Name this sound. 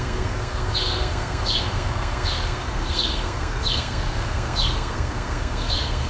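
bird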